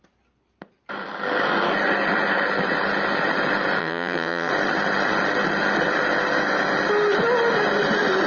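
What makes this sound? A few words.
radio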